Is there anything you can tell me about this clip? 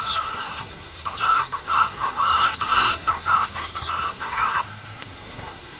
Soundscapes > Nature
We did some birdwatching, and the weather was wonderful! We’ve never seen or encountered so many cranes at once before in our lives! Truly incredible.
cranes, birdwatching, MixPre-6